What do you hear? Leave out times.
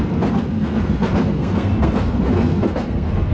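Passenger train running, heard from inside the moving carriage: a steady low rumble with the wheels clacking over rail joints several times.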